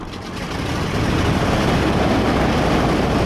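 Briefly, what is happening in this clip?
Douglas AD-1 Skyraider's Wright R-3350 radial engine starting.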